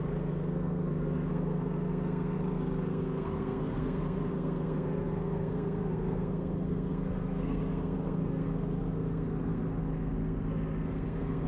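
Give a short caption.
Ford Mustang GT's 5.0 L Coyote V8 with a loud dump exhaust, heard from inside the cabin at a steady cruise: a constant low exhaust tone that holds its pitch throughout.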